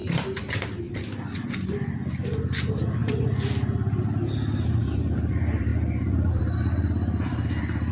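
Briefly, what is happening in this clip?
Footsteps on a tiled floor.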